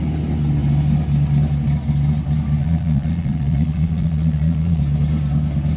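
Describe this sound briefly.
Drag-racing V8 engines.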